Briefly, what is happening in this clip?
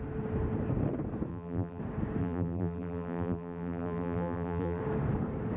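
Car ferry's engines running with a steady hum under a constant noisy rumble, with wind buffeting the microphone. The sound dips briefly a few times.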